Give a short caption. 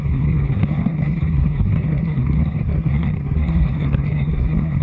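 Land yacht running fast over a hard, cracked dry lakebed, heard from a camera mounted on its hull: a steady low rumble of the wheels rolling on the playa and the hull vibrating.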